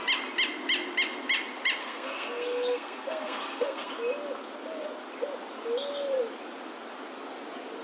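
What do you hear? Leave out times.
Green-barred woodpecker calling.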